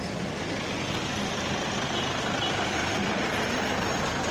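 Street traffic noise: motor vehicles running on a narrow road, a little louder about three seconds in.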